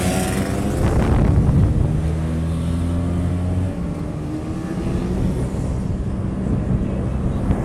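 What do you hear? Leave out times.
Vespa scooter engine running under way, its pitch rising and falling as it pulls off and picks up speed.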